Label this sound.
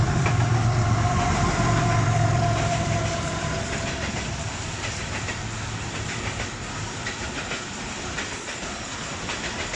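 freight train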